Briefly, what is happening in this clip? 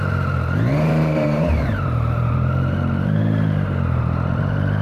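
Triumph motorcycle engine started: a brief cranking sound.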